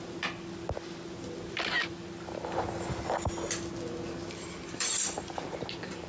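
Cutlery clinking and scraping against a plate as a dish is finished and picked up. There are two sharp clinks about two and a half seconds apart, the second the louder, with brief scrapes and rustles between them, over a faint steady hum.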